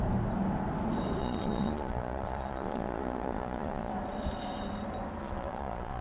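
Steady rushing noise of wind on the microphone while a spinning reel is cranked to bring in a hooked fish, with two short high whirs about a second and a half and four and a half seconds in.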